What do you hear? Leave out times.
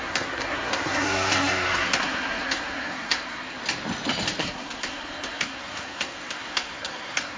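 Two road vehicles cross a railway level crossing one after the other, each rising and fading as it passes, with a brief rapid clatter as the tyres go over the rails. A regular clicking goes on underneath.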